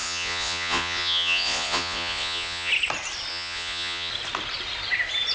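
A tree trunk being chopped with a hand blade: sharp single blows, roughly one a second. Forest birds chirp throughout.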